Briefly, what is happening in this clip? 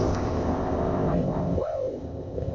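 High-water whitewater rapids rushing and crashing around a kayak, heard close up at water level.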